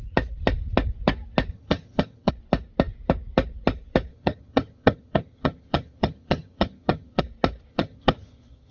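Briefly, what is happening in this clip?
Ceramic tile pieces tapped over and over with a wooden-handled hammer, bedding them into wet mortar.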